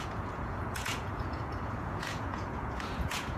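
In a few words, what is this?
knocks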